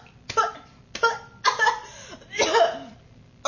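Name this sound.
person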